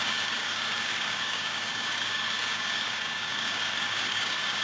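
Steady background hiss with a faint low hum and a thin high whine: room tone from the narration recording between sentences.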